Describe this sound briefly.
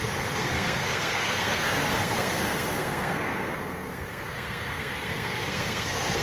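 Rough Black Sea surf left by a storm, breaking and washing up a pebble beach, with wind.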